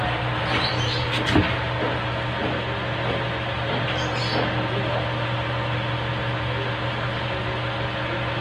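A steady low machine hum, with two light knocks about half a second and one and a half seconds in and a few faint high chirps.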